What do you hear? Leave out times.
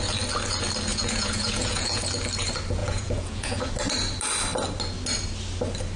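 Metal spoon stirring a thin soy-sauce dressing in a ceramic bowl, scraping and tapping against the bowl.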